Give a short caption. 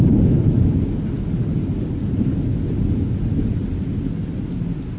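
Thunder over steady heavy rain.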